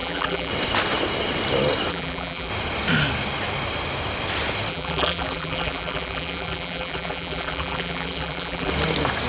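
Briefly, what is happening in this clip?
A night chorus of insects: a steady high-pitched buzz.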